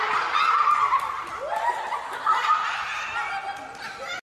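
A group of children laughing together, many voices at once. The laughter is loudest at the start, fades gradually and is cut off abruptly near the end.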